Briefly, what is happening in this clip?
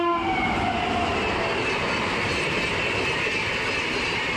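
Indian express train passing at high speed.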